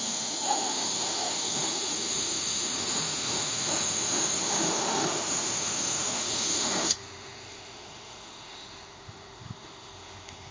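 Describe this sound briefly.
Gravity-feed compressed-air paint spray gun hissing in long bursts as paint is sprayed onto axle parts, cutting off abruptly several times.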